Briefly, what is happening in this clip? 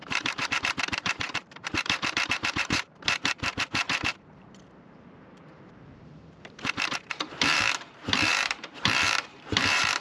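Dnepr K-650 motorcycle being kick-started over and over without firing.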